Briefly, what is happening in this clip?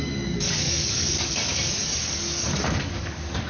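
Inside a VMZ-5298.01 trolleybus coming to a stop.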